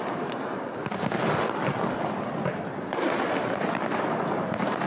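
Aerial fireworks display: firework shells going off in about ten sharp bangs at irregular intervals over a steady hiss, the loudest about three seconds in.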